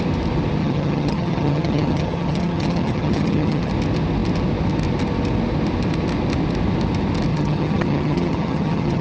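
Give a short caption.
Steady cabin noise inside an Airbus A320 on approach to landing: a loud, even rumble of engines and airflow with a faint steady hum running through it, and light scattered ticks.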